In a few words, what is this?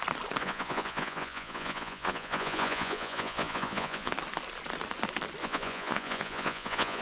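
rain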